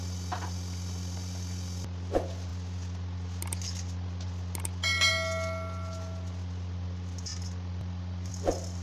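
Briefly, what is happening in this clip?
A steady low electrical-sounding hum, with a few light clicks.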